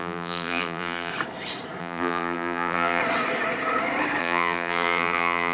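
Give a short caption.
Brushless motor and geared drivetrain of a 1/8-scale RC Land Rover Defender crawler whining as it creeps slowly across grass.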